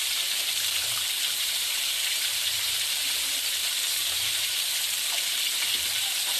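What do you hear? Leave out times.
Whole catfish deep-frying in a wok of hot oil: a steady sizzle from the oil bubbling around the fish.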